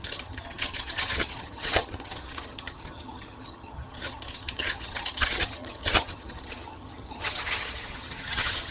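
Plastic wrapping crinkling and tearing as trading card packs are opened by hand, in three bouts a few seconds apart.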